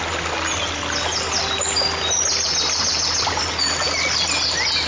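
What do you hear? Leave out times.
Nature ambience: a steady trickle of running water, with birds calling in short, rapid chirping trills now and then.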